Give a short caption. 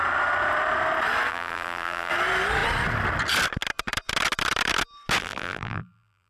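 Onboard sound of an RC buggy: motor and gear whine rising and falling in pitch over rumbling tyre noise on pavement.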